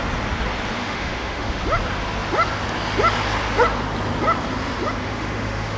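A dog yipping over and over, short barks that rise in pitch, about every two-thirds of a second, over a steady background rumble with a low hum that comes in about two seconds in.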